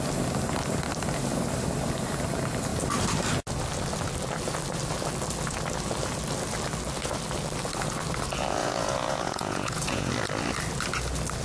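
Broth boiling in a clay hot pot: steady bubbling with many small scattered pops, a little louder about eight and a half to nine and a half seconds in. The sound cuts out briefly just before three and a half seconds in.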